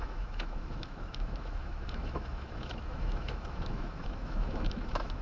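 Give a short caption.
Toyota Tundra pickup driving slowly over a rough dirt and gravel road, heard from inside the cab.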